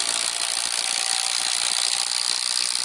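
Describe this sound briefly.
Kobalt X.T.R. 24V brushless impact driver running on high, driving long fasteners one after another in a timed test.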